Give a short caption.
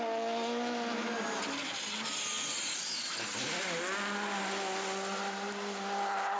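A Peugeot 306 Maxi kit car's engine revving hard, its note wavering up and down as the car slides on loose dirt.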